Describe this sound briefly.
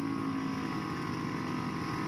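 Small racing motorcycle engines running and revving at a drag strip start line, a steady engine drone with rising and falling revs.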